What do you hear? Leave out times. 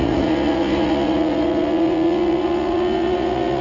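1972 Triumph GT6's straight-six race engine at full throttle, heard from inside the cockpit.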